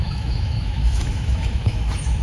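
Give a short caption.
Outdoor forest ambience.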